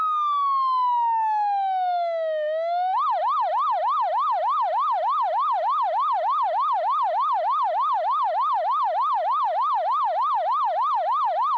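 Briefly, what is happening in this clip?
Emergency vehicle siren in wail mode.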